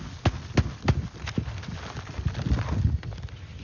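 Plastic plant pot being handled and knocked while sand and soil are cleared out of it. There is a string of sharp knocks, about three a second for the first second and a half and sparser after that, with low handling noise between them.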